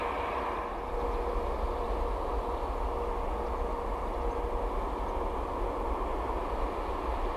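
Airbus A380 on final approach, its four jet engines heard from afar as a steady rumble with a faint hum, growing a little louder about a second in.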